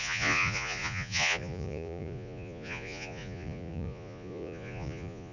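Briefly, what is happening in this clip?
Water splashing as it is scooped up with a bowl and thrown out of a muddy ditch pool.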